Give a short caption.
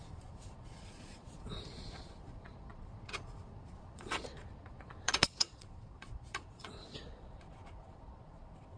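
Metal clicks and clinks of a flat bottom bracket spanner working the adjustable cup and lockring of a vintage bicycle bottom bracket.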